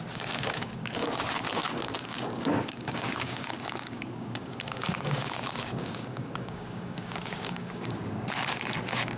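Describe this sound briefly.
Plastic wrappers of individually packed rice cakes crinkling and rustling as they are handled and laid out, in irregular crackles, over a faint low steady hum.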